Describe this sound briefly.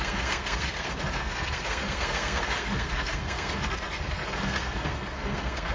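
Heavy rain pelting a car's roof and windshield, heard from inside the car: a loud, dense, steady patter over the low rumble of the car driving through water.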